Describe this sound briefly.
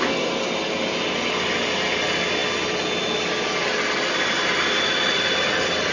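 Roborock S7 MaxV Ultra robot vacuum-mop pulling off its dock and turning around to back in for mop-pad washing: a steady whirring hiss.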